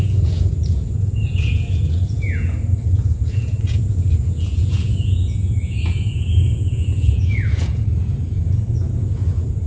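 Swamp forest ambience: a bird gives a falling whistled call a few times, over a steady high insect drone that stops about seven and a half seconds in. A low rumble runs underneath.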